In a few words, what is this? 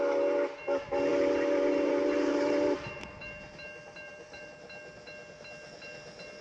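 train horn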